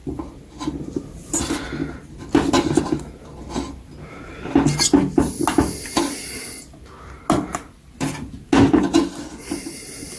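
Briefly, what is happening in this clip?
Close handling noise as a rubber cap is pushed down over a diesel heater's glow plug: irregular soft taps, clicks and rubbing.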